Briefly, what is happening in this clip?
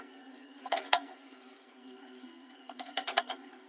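Pine wooden parts clacking and knocking as they are handled and set down on a plywood workbench: irregular sharp clicks, sometimes several close together, over a steady low hum.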